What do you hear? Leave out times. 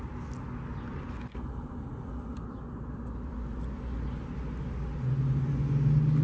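A heavy engine running with a low rumble.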